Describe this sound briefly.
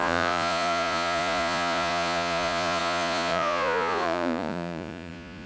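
10 HP American Pacemaker engine lathe, its motor running steadily while the controls are worked with short clicks and clunks.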